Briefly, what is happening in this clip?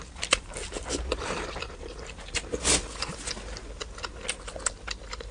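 Close-up eating sounds of a person chewing and slurping soft, syrup-soaked Indian milk sweets such as rasmalai and rasgulla, with many sharp wet mouth clicks.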